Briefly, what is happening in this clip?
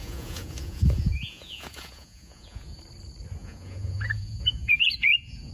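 Black-crested bulbul calling.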